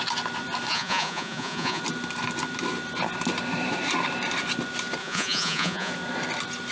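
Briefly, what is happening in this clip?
Irregular small clicks, taps and rustles from hands and a thin metal probe handling an image intensifier tube assembly, its wires and its metal foil shield.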